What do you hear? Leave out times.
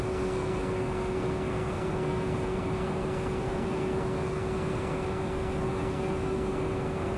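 A 1000cc inline-four sport bike at a steady cruise, its engine holding one even pitch under a constant rush of noise.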